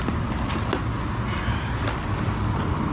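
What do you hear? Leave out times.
A compressor's motor shaft being turned by hand with a steel bar.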